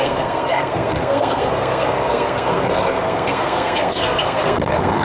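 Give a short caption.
Inside a moving car: steady road and engine noise with an indistinct voice talking underneath.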